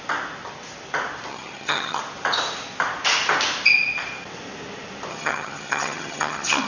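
Table tennis ball struck back and forth with Butterfly Super ZLC carbon blades and bouncing on the table in a rally: sharp clicks about twice a second. A couple of brief high squeaks around the middle.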